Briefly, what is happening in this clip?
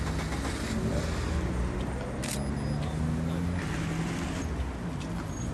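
Steady low hum of idling vehicle engines and road traffic.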